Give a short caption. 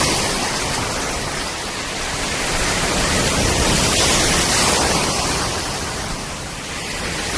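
Sea waves breaking and washing in the surf.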